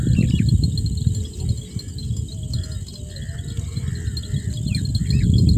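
Crickets or other insects chirring steadily and high-pitched, with a few short bird chirps. Under it runs a low, uneven rumbling noise, the loudest sound here.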